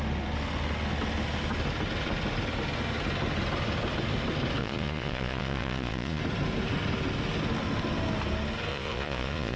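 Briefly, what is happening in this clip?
Diesel engine of a crawler dozer with a root rake running steadily as the machine works and travels over the clearing.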